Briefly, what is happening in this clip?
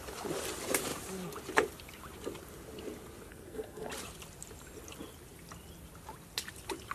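Shallow pond water splashing and trickling as a hand gropes in the water and the woven bamboo fish basket is moved, in irregular splashes.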